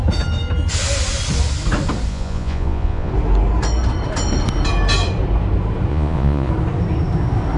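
1925 W2-class electric tram rolling along its rails with a steady low rumble. A hiss comes about a second in, and a quick run of metallic ringing strokes sounds near the middle.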